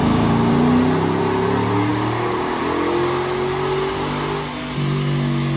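Chevrolet Silverado's 5.3-litre LS V8 pulling at wide-open throttle on a chassis dyno, on pump gas for a baseline run. The engine note climbs steadily in pitch, changes about four and a half seconds in and runs on loud and steady.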